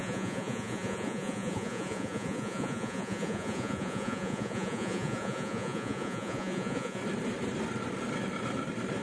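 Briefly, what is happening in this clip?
Railway motor trolley travelling along the track: its engine and running gear make a steady, unbroken noise.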